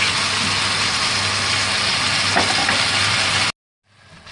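Chopped tomatoes and spices frying in oil in a kadai, a steady sizzle while a metal spatula stirs them, with a couple of taps of the spatula against the pan. The tomatoes are cooking down until they soften. The sizzle cuts off suddenly near the end.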